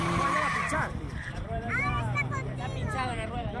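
A drift car's engine held at high revs with tyre squeal as it slides, both dropping away about a second in. Spectators then whoop and shout while the engine runs on lower.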